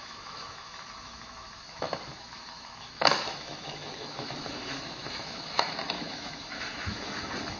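A battery-powered toy hamster's small motor whirring as it rolls across a hardwood floor, with a few sharp knocks, the loudest a little under three and a half seconds in.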